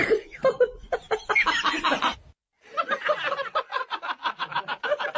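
A voice speaking briefly. After a short break, a person laughs in quick, even pulses.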